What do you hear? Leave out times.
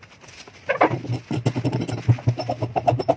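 Threaded screw of a deep-throat bridge clamp being turned down onto a freshly glued bridge on a classical guitar, creaking in a rapid run of clicks.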